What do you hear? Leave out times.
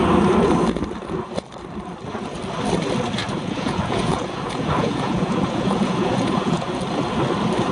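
Wind rushing and buffeting over the microphone of a handlebar-mounted action camera on a road bike riding at race speed, mixed with road noise.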